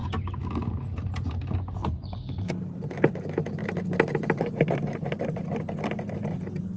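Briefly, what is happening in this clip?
GFCI outlet and its wires pushed into a plastic electrical box and fastened with a screwdriver.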